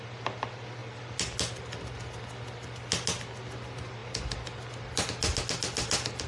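Light, sharp taps of a thin painted wooden cutout clicking on the tabletop while paint is dabbed onto it: a few scattered taps, then a quick run of about ten taps near the end.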